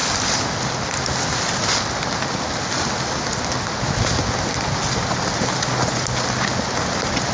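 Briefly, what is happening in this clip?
Hands scraping and pulling loose soil, leaves and twigs out of a blocked badger sett entrance: a steady rustle of earth and debris with scattered small crackles and snaps.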